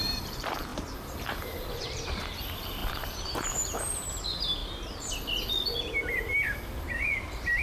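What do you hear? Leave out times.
Several songbirds singing in short chirps and trills, with occasional footsteps on a gravel path and a steady low rumble beneath.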